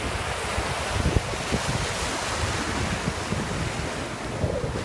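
Surf washing over shallow water, a steady rush, with wind buffeting the microphone.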